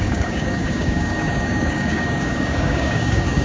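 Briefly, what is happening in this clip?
Steady rushing of a gas burner under a large aluminium pot of lentil and gourd curry at a boil, with a few sharp clicks.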